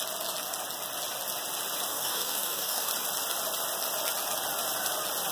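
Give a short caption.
Heavy rain pouring down onto a flooded paved terrace and glass roof panels: a steady, dense hiss that doesn't let up.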